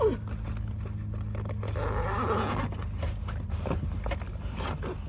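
A hairbrush drawn through hair: scratchy brushing strokes, the longest and loudest about one and a half seconds in, with small knocks and rustles of handling.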